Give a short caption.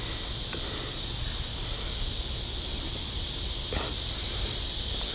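Steady, high-pitched chorus of insects.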